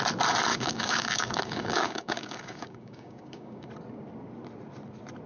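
Foil trading-card pack wrapper crinkling and tearing as it is ripped open by hand, a dense run of crackles for about three seconds, loudest just before it stops. After that only faint handling ticks remain.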